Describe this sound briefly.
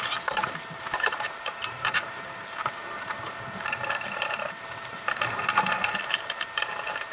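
Irregular metallic clicks and clinks of screwdrivers and M4 screws being driven into a thin metal mounting panel as components are screwed down to it.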